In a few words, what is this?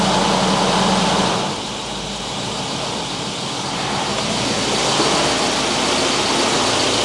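car engine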